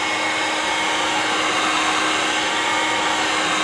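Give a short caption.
Electric Gamma heat gun running steadily: a continuous rush of blown air over a low, even motor hum with a faint high whistle.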